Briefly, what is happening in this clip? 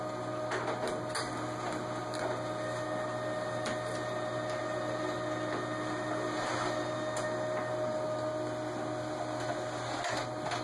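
A cat's paws and claws rustling and tapping among paper hanging file folders in an open metal file drawer.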